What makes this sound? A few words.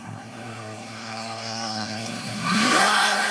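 chainsaw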